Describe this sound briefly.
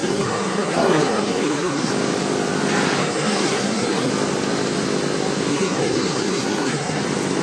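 A small engine running steadily.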